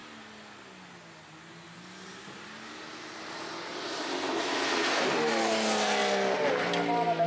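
An SUV's engine revving hard as it runs through a mud bog pit, growing steadily louder to a peak about three-quarters of the way in, where a rush of tyre and mud noise joins it. The engine's pitch drops near the end.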